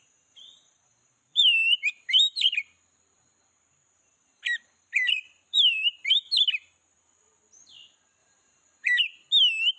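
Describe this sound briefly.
Oriental magpie-robin of the black-breasted form singing.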